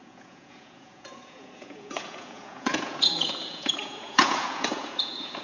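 Badminton rally: rackets striking the shuttlecock with sharp cracks, about five hits starting about one and a half seconds in, with sports shoes squeaking on the court floor between them. The hits ring in a large sports hall.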